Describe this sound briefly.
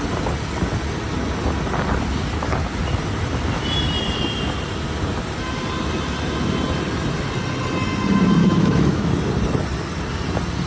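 Busy city road traffic heard during a drive, a steady rush of engines and tyres.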